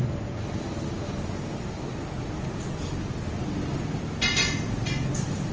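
Steady low background rumble, with a short sharp clatter about four and a half seconds in.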